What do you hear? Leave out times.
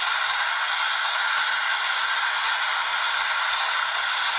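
A loud, steady, even hiss of heavy noise on the recording, with no distinct clicks or rhythm from the model train's wheels.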